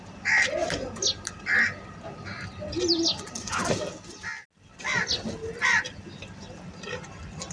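A group of house crows cawing, several short harsh caws spaced through, with a brief dropout of all sound about halfway.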